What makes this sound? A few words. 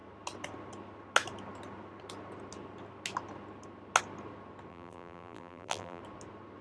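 keyboard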